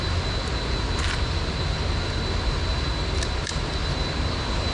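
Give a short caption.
Steady low rumble with a few faint clicks while a Diamondback Sidekick .22 LR revolver is loaded.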